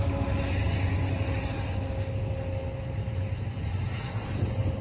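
Union Pacific SD70M diesel locomotives' EMD 16-cylinder two-stroke engines rumbling as they pass and move away, with a steady whine that fades near the end. The sound eases into the rolling of flatcars loaded with welded rail on the track.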